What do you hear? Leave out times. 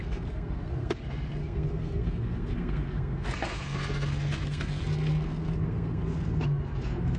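Car engine running, heard from inside the cabin as a steady low hum.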